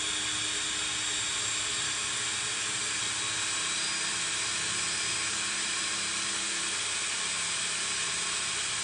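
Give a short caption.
Food processor motor running steadily at speed with a high whine, mixing melted butter into blitzed digestive biscuit crumbs.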